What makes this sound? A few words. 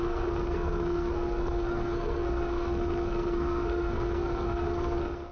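motor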